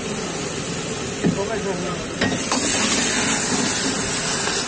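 Vegetables sizzling in a hot iron wok as a steel ladle stirs them, with one sharp knock of the ladle about one and a half seconds in. About two and a half seconds in the sizzle turns louder and hissier as the wok goes up in flames for the fire Manchurian.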